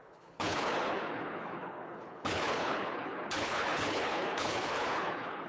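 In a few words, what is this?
pistol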